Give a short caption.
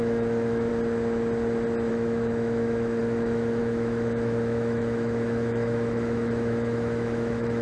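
Electric motor and propeller of a 6S-powered radio-control Cessna 150 model running steadily at cruise throttle, a humming tone over the rush of air.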